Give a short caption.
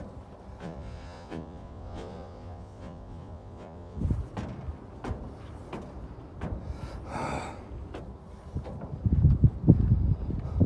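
Footsteps climbing perforated steel stair treads.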